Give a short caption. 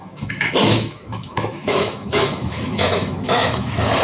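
Eating by hand: fingers scraping and mixing rice and sardines against a ceramic bowl and chewing.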